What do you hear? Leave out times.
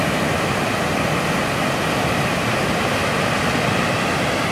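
Muddy monsoon floodwater rushing steadily down a swollen creek, a constant broad roar of turbulent water.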